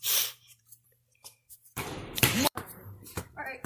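Brief indistinct voices with a short hiss near the start and a second or so of near silence in between.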